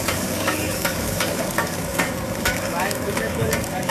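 Food sizzling in a hot pan, with a metal spatula clinking and scraping against the pan about two or three times a second.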